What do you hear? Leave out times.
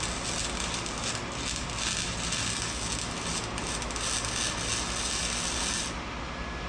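Wire-feed (MIG) welder arcing on a steel exhaust pipe with a steady crackling sizzle, in two runs.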